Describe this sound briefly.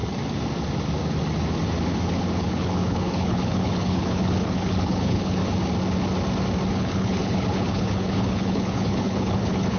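Sonalika 750 III tractor and its mini combine harvester running steadily under load while the unloading auger discharges grain.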